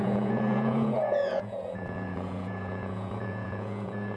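Reversing beeper from an RC model truck's sound module, one short beep roughly every three-quarters of a second, over a steady simulated engine hum. About a second in there is a brief falling squeal, after which the engine hum gets quieter.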